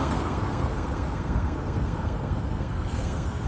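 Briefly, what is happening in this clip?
Steady rumble of road traffic on wet roads.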